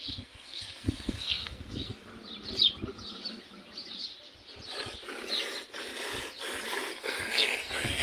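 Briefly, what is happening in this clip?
A camel being milked by hand into a steel bowl.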